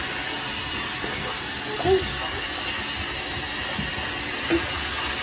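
Steady hiss of a running shower, with a brief faint voice-like sound about one and a half seconds in.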